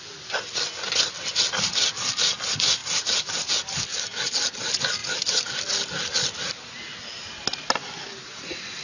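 Cumin seeds being ground on a flat grinding stone with a hand-held stone roller: rhythmic gritty rubbing strokes, three or four a second, that stop suddenly about two-thirds of the way through, followed by a few light clicks.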